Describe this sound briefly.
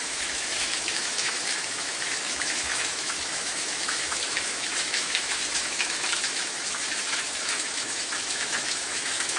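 Steady rain falling on a concrete yard, an even hiss full of small drop patters.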